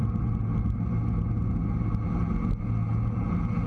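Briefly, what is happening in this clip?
Steady wind and tyre rumble on the microphone of a bike-mounted camera riding a road bike along asphalt.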